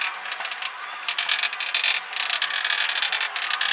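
Whiteboard marker writing numbers on a whiteboard: a run of short scratchy strokes with brief pauses between them.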